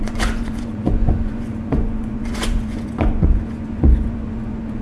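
A tarot deck being shuffled by hand: a run of irregular card slaps and rustles, roughly one every half second to a second, over a steady low hum.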